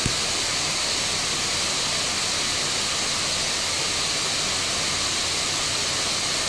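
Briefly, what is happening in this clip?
Steady hiss with a faint low hum.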